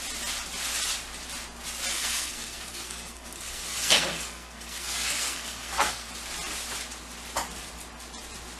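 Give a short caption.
Trading cards and cardboard card boxes handled on a tabletop: irregular rustling and sliding.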